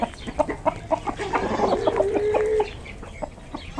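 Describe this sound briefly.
Chickens clucking while they feed, with many short taps throughout.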